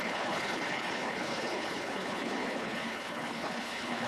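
Steady background hiss and hum of a room, even throughout with no distinct events.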